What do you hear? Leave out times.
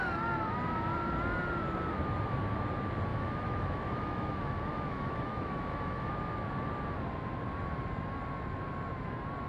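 A small RC flying wing's electric motor and propeller whining in flight, with wind rushing over the onboard microphone.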